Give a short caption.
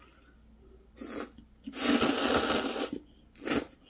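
A person slurping instant ramen noodles from a bowl.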